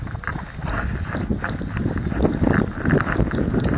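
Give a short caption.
Mountain bike rolling over a rough, rocky dirt trail, heard through a camera mounted on the bike: a dense, irregular rattle of knocks from the frame and wheels over a low wind rumble.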